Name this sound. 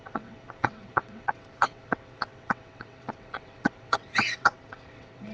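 clicks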